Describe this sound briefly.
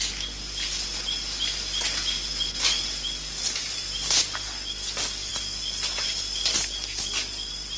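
Steady high-pitched chirping, evenly repeated, over a low continuous hum, with scattered sharp clicks throughout.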